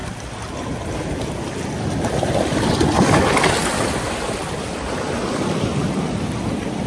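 Sea waves washing over a rocky shore, with wind rumbling on the microphone. The wash swells louder about two seconds in and eases off again, with a sudden thump about three seconds in.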